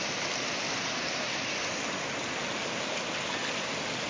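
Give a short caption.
River in heavy flood rushing through rocky rapids: a steady, loud sound of churning white water.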